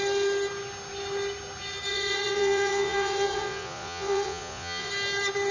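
The spindle of a two-head 6090 CNC router whines steadily at one high pitch while its bit engraves letters into a pine board. The sound swells louder with a hiss in three stretches as the bit cuts.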